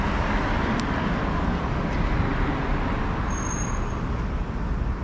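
Steady road traffic noise from cars passing on a city street, with a brief high squeak about three and a half seconds in.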